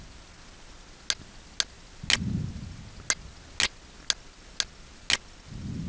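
Computer mouse button clicking: a run of eight sharp clicks, about two a second, starting about a second in.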